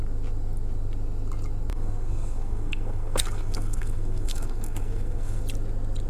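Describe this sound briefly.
Close-up biting and chewing of pieces of Ural clay soaked in blue Uzbek clay, with irregular sharp crunches and wet chewing. A steady low hum runs underneath.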